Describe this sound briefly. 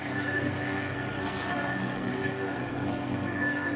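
Outboard motor of a long wooden river canoe running steadily at a distance, an even drone with a thin high tone above it, over the soft wash of the river.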